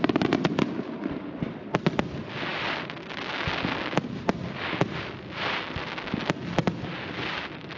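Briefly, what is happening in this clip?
Aerial firework shells bursting in a dense, rapid barrage of bangs and crackling.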